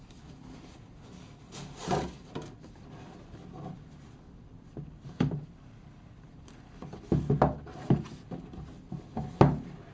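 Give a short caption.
Cardboard watch packaging being handled: the box sliding and rubbing as it comes out of its sleeve and the lid is opened, with scattered light knocks and taps at irregular intervals.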